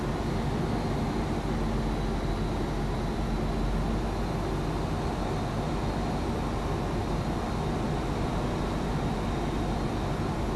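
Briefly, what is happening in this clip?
International truck's diesel engine running steadily, its air compressor loaded and building air-brake pressure toward governor cut-out; a loud, unchanging hum with a steady low tone.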